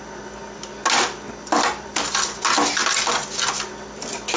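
Disposable aluminium foil roasting pan crinkling and clattering as the roast and knife are handled in it: a quick run of sharp, irregular clicks and crackles starting about a second in.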